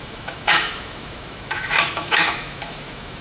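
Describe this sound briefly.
Steel wrenches clinking against the air compressor's oil drain plug and against each other as the plug is worked loose: a series of sharp, irregularly spaced metallic clinks.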